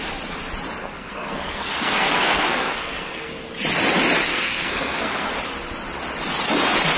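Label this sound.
waves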